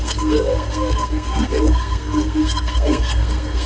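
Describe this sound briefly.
A small red metal fan running, very faint.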